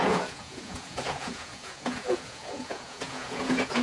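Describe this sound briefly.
Scattered knocks and rubbing from cleaning inside a plastic-walled shower cabin.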